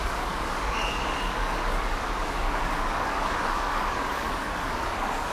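Busy city street traffic: a steady rumble of vehicle engines and tyres on the road.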